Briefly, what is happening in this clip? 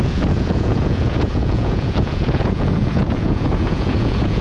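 Loud, steady wind buffeting on the microphone while riding along at speed, mixed with the running of small motorcycles.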